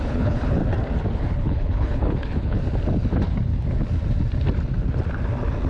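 Wind buffeting the microphone during a mountain-bike ride over rough trail, with a steady low rumble and scattered knocks and rattles from the ground.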